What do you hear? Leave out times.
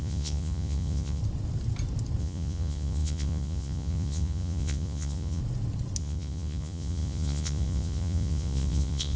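Wood fire burning in a fireplace: a steady low rumble with frequent sharp crackles and pops from the burning logs, coming at irregular intervals.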